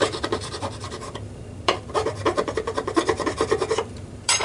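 Burr being filed off the back of a freshly drilled hole in a white metal locomotive frame: two runs of quick, even rasping strokes, with a sharp click between them and a short, louder scrape near the end.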